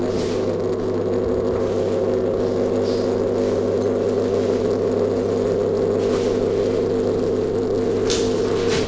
Srem, at Kosmos club - disco ball
an old, dusty glitter ball spinning and wheezing.
Srem, Poland, 4 November 2013, ~02:00